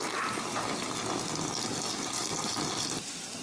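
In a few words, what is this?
running water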